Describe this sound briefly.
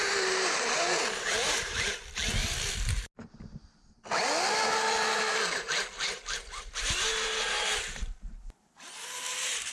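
Brushless electric motor of a 1/5-scale RC snowmobile whining in bursts as the throttle is opened and eased off, the pitch rising and falling, while its long track churns through deep powder snow. There are short pauses and abrupt breaks between the runs.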